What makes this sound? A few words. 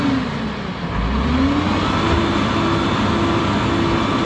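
garbage truck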